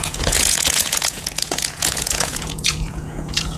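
Clear plastic bread bag crinkling as it is handled around a crusty loaf, densest about half a second in, then scattered crackles.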